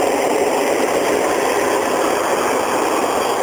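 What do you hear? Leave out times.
The overnight express Ginga, a locomotive-hauled sleeper train, passing by.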